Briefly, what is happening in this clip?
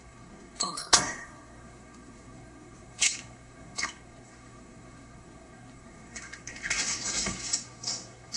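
Kitchen bowls knocking and clinking in a series of separate sharp taps.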